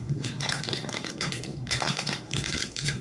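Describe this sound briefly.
A metal fork and spoon clinking and scraping against a ceramic plate as instant noodles are tossed, with many sharp clinks.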